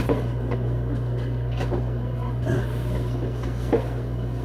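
Steady low hum of a wall-mounted air conditioner, with a few scattered clicks and knocks, the sharpest about a third of a second in and about four seconds in. At the very end the hum cuts off and a short beep sounds as the air conditioner is switched off.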